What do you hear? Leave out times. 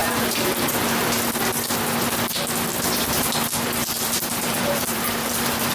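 Steady rain falling on a swimming pool and wet patio tiles, with frequent close drops and drips striking sharply over the hiss. A steady low hum runs underneath.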